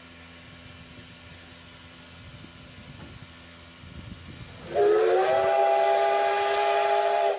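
Soviet class L (Л) steam locomotive standing with steam hissing low. About four seconds in, its steam whistle sounds one loud chord of several tones, sliding up at the start and cutting off sharply about two and a half seconds later.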